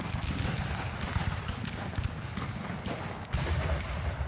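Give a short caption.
Black-powder muskets firing blanks in a re-enacted Civil War battle: many overlapping shots in a near-continuous crackle, broken by a few brief lulls.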